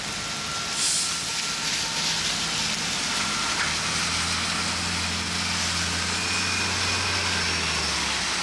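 Gillig BRT transit bus driving off through a wet intersection: a brief hiss of air about half a second in, then its engine note grows stronger for a few seconds as it pulls away, over the steady hiss of tyres on the wet road.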